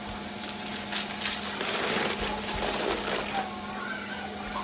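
Plastic zip-top freezer bags of meat crinkling and rustling as they are handled and packed into a chest freezer, loudest about three seconds in.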